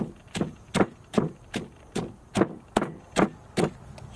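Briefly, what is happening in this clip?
Wooden pestle pounding shredded green mango in a wooden mortar.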